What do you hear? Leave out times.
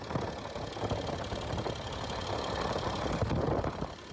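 Caterpillar diesel engine of a Peterbilt 330 dump truck idling steadily, heard close up from the open engine bay.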